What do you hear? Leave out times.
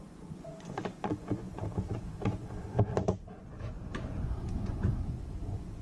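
Handling noise: scattered clicks and taps as a USB connector is pushed into a USB-C dongle and a tablet is lifted and handled on a desk.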